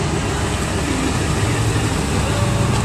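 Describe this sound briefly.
Ford F-150 pickup's engine idling steadily: a low, even hum under a broad hiss.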